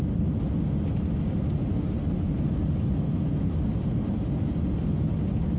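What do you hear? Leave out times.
Airliner cabin noise on approach: a loud, steady rumble of engines and rushing air heard from inside the cabin.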